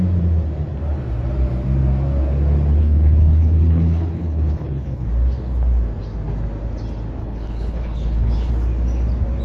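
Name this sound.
vehicle engine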